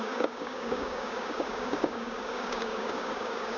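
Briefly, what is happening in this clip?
Honeybees buzzing around an opened hive and nuc box full of bees, a steady low hum.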